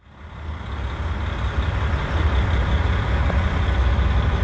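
Steady low rumble of a running engine. It starts after a brief break, builds over about two seconds, then holds level.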